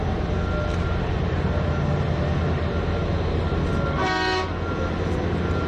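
Steady low drone of a mining haul truck and an electric rope shovel working, with a brief horn toot about three and a half seconds in.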